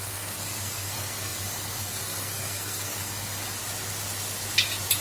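Steady low hum with an even hiss. Near the end there are two short clinks of a small steel spoon as spice powder is spooned into the pan.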